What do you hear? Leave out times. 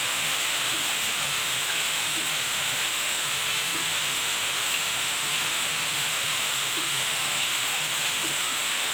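Steady rain falling on leafy garden plants and a wet stone path: an even hiss with scattered faint drop taps.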